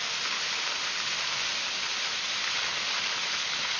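Steady, even rush of a roughly 60-foot waterfall pouring off an undercut sandstone ledge onto the rocks below.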